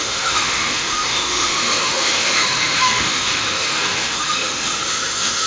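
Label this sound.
table saw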